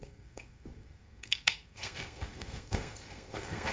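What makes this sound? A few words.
bedding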